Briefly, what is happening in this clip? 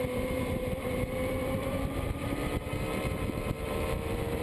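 2007 Yamaha R6 inline-four engine running hard on track.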